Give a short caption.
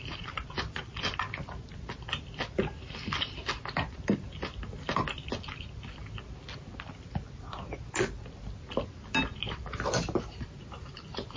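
Close-miked chewing of mouthfuls of soup with dumplings and rice cakes, with wet mouth sounds. Scattered soft clicks and a handful of louder sharp clicks and taps come at irregular moments.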